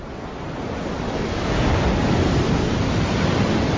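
Ocean surf breaking against a rocky sea cliff, a dense rush of water that swells over the first two seconds and then holds steady.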